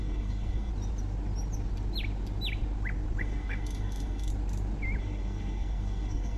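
Birds chirping in the background: a few short, falling chirps, most of them about one and a half to three and a half seconds in, over a steady low hum.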